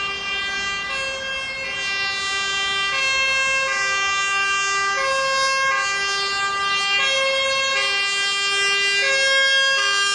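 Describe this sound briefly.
Fire truck's two-tone Martin horn alternating steadily between a high and a low note, growing louder as the truck approaches.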